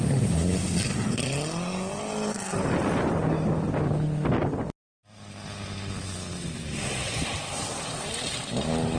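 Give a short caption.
Rally car engines revving hard through the gears as the cars drive through a shallow river ford, the pitch climbing and dropping again with each gear change, over water splashing.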